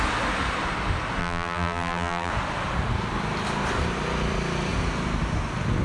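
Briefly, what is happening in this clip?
City street traffic passing.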